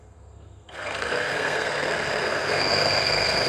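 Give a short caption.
Bull BL 523 cordless reciprocating saw cutting a thin rubber tree branch.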